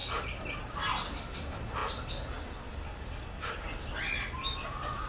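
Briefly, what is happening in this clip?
Small birds chirping on and off, with many short calls and quick whistled notes over a faint steady background.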